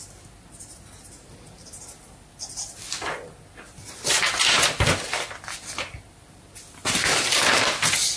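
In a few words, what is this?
paper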